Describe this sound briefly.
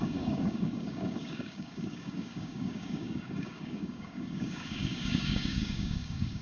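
Low, steady rumble of a large container ship under way, passing close by.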